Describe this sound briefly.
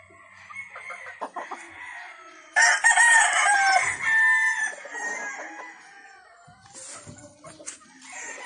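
Gamecock roosters crowing: two long crows.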